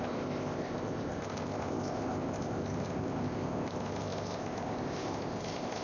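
Calico cat purring steadily, a contented purr while it is stroked on the head and cheek.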